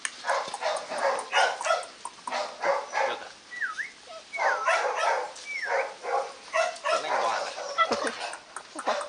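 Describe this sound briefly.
Rottweiler puppies yapping and yipping in rapid short bursts, with several quick high whines that dip and rise in pitch. The puppies are hungry at feeding time and keep pestering.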